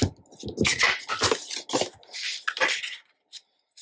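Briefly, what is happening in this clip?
Strips of patterned scrapbook paper being handled: lifted, shuffled and slid across a cutting mat.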